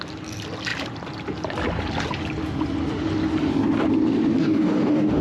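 A motorboat's engine running with a steady drone, growing louder toward the end as the boat comes closer.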